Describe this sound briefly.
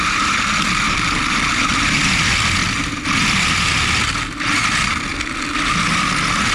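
Onboard sound of an HSP XSTR Pro electric RC car on a 3-cell LiPo driving over grass: a steady high whine from the motor and drivetrain over a rumble of wind and tyres on the turf.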